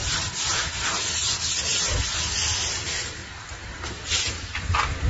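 Paintbrush scrubbing acid solution over pool tiles and grout: repeated hissy rubbing strokes that ease off around the middle, with a low bump about five seconds in.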